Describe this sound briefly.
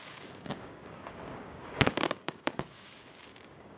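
Fireworks display.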